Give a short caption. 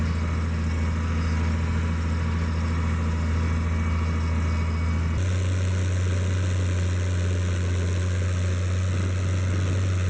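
Case IH 1056 XL tractor's six-cylinder diesel engine running steadily under load while pulling a four-furrow plough, heard from inside the cab.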